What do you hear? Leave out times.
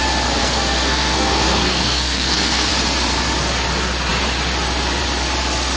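Carpet-cleaning extraction machine running steadily, its vacuum drawing through the hose while the powered cleaning head is worked over the carpet.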